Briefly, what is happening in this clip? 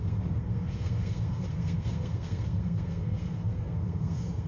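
Steady low background hum with faint rustling of tissue paper and a couple of light plastic clicks as small plastic model body panels are handled and pressed into place.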